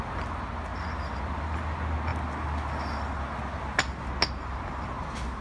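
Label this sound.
paving blocks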